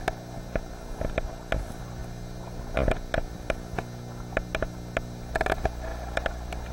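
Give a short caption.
Steady electrical hum of the camera's own recording noise, broken by many irregular sharp clicks and knocks of water and paddle against the camera and kayak while paddling in choppy sea.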